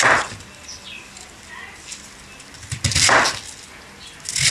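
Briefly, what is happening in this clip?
Kitchen knife cutting through a head of white cabbage onto a plastic cutting board.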